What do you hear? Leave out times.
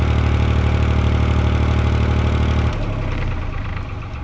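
Narrowboat diesel engine running steadily with a few sharp clanks.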